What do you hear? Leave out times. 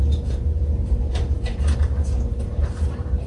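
Plastic wire-harness connector being handled and pushed together.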